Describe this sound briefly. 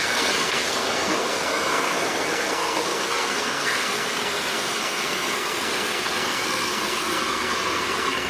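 Hand-held hair dryer blowing steadily as long hair is blow-dried over a round brush.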